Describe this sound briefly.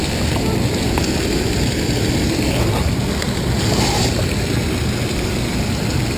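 Steady wind buffeting the microphone over lapping water, with a few faint clicks as the hook is worked out of a channel catfish's mouth.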